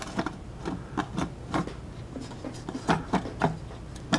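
Irregular light clicks, taps and rubbing as a Saab 9000 AC condenser fan blade and its metal mounting bracket are handled and fitted together.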